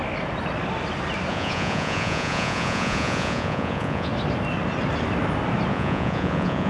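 Steady hum of distant street traffic, with a few faint short high chirps over it.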